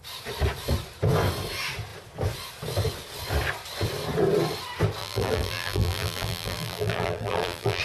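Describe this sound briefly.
A Great Dane leaping and pouncing on a carpeted floor.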